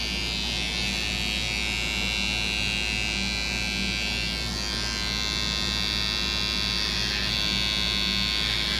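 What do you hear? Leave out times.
Electric hair clipper running with a steady buzz while trimming short hair around the ear and nape. The upper edge of the buzz swells and fades now and then as the blade moves through the hair.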